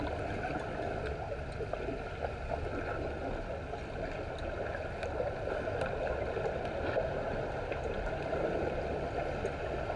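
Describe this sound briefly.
Muffled underwater sound in a swimming pool.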